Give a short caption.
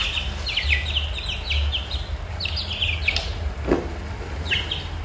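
Many young chicks peeping continuously in quick, high chirps, over a steady low hum.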